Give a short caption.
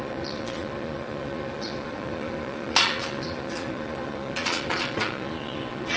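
Steady hum of a MIG welding machine, broken a few times by short bursts of hiss.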